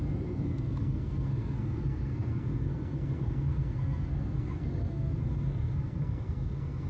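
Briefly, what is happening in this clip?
Inside a moving car on an unpaved gravel road: the steady low rumble of the engine and tyres fills the cabin.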